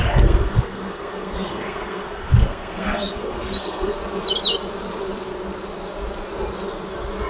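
Honeybees buzzing in a steady hum from an open hive with a frame of bees lifted out. Low thumps come at the start and again about two seconds in.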